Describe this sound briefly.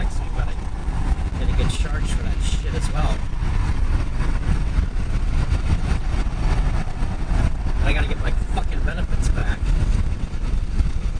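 Steady, loud low rumble of a car's tyres and engine at freeway speed, heard from inside the cabin.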